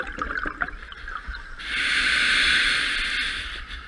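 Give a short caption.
A scuba diver breathing through a regulator underwater.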